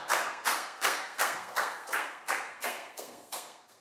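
Teacher and class clapping together in a steady rhythm, about three claps a second, growing quieter toward the end.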